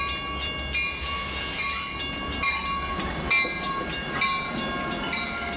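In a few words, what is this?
train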